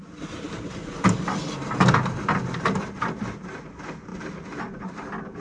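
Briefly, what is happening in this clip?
A pleated cellular window shade being raised by hand: a click.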